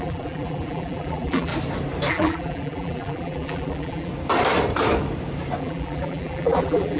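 Dishes and serving utensils knocking while peas and rice are spooned onto a plate. A few short knocks: a louder pair about four and a half seconds in and another pair near the end, over a steady low hum.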